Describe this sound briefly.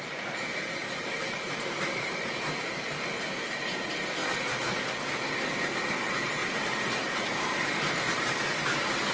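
Model railway goods train running on sectional track: a steady rattling clatter of wagon wheels over the rails and joints, with the small electric motor of the locomotive.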